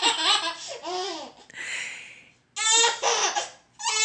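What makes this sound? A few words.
baby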